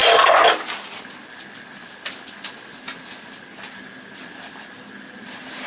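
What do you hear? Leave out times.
Upright belt grinder running with a steady hum as a small metal part is ground on its belt.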